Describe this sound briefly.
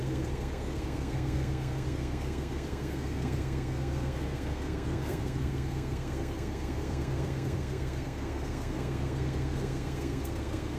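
Bus engine and road noise inside the passenger cabin.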